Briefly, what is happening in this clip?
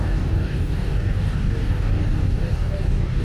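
Road traffic passing close by.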